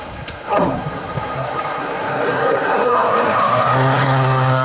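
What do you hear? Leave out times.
A homemade electric small tractor's electric drive whining as it pulls a train of three farm wagons.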